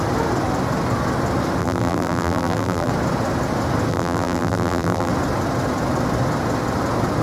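A Subaru hatchback's flat-four engine idling steadily.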